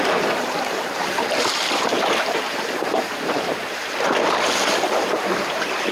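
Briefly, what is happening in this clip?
Wind buffeting the microphone and water sloshing against a small fishing boat's hull at sea, swelling and fading in surges.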